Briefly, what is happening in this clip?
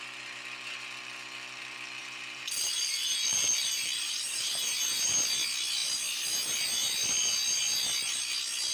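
A pulley-driven grinding wheel spinning with a steady hum.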